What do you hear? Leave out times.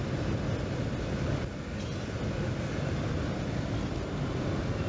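Jet airliner engine and cabin noise heard from inside the cabin beside the wing: a loud, steady, deep rumble with a thin steady whine, while the plane is on the runway.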